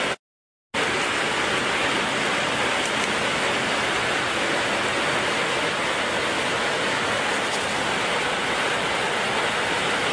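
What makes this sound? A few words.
noise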